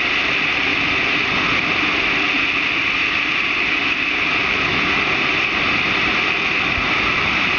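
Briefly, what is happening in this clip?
Steady rush of airflow over a camera mounted on a radio-controlled ASH 25 scale sailplane in gliding flight, an even hiss with no breaks.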